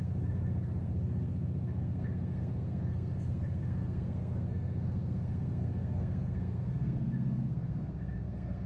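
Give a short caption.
Steady low drone of a 3000 class diesel-electric railcar under way, heard from inside: diesel engine and running gear.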